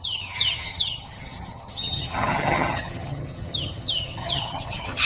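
Tiger growling once, about two and a half seconds in, over a low steady rumble of forest ambience. A bird calls in quick falling whistles, three at a time, twice.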